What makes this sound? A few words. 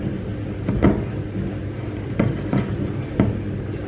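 spoon and bowl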